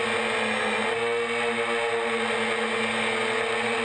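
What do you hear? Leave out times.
Brushless motors and propellers of a 450-size quadcopter in flight, heard close up from the camera mounted on it: a loud, steady multi-tone whine whose pitch shifts slightly a couple of times as the throttle changes.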